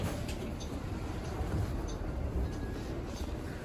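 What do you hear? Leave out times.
Nova Bus LFS city bus, heard from inside at the front door: a steady low engine rumble, with a few knocks and clicks along the way.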